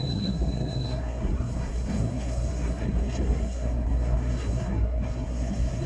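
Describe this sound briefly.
CTA 'L' elevated train running over steel elevated track with a steady low rumble and a constant hum.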